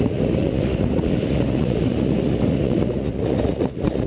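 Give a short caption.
Strong wind buffeting the microphone on an open boat: a loud, steady low rumble, with wind blowing about 20 mph sustained.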